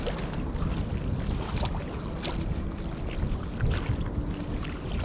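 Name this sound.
wind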